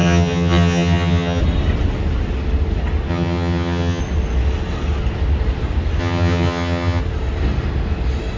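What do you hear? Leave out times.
A long Indian Railways goods train's wagons rolling past at close range.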